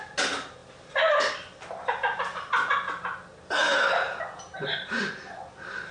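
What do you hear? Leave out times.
A man's voice making a string of short, breathy non-speech outbursts, several in a row with brief pauses between.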